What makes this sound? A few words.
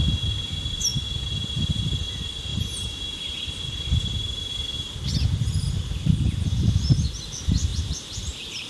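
insect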